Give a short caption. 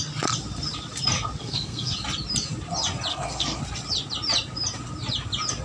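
Birds chirping over and over in short, high, falling notes.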